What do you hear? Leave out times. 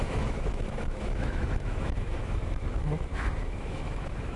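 Kawasaki Versys 650's parallel-twin engine running at a steady cruise, mixed with heavy wind and road noise on the moving motorcycle.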